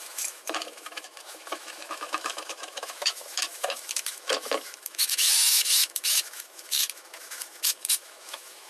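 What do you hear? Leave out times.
Scattered clicks and rattles of handling.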